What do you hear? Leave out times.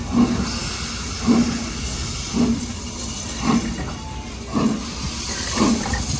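BR Standard Class 4MT two-cylinder 4-6-0 steam locomotive 75078 working hard up a steep gradient as it pulls away from the station.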